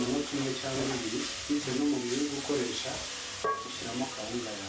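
Chopped onion, sweet pepper and carrots sizzling in a little oil in an aluminium pot while being stirred with a wooden spoon, with one sharp knock against the pot a little over halfway through.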